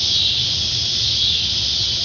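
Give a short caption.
Scissor-grinder cicadas (Neotibicen pruinosus) and swamp cicadas (Neotibicen tibicen) calling together: a steady, high-pitched buzz with an even pulsing rhythm.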